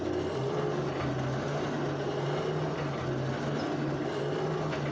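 Forge blower driving air into a coal fire that is heating steel pipe, running with a steady low hum that comes up to speed about half a second in.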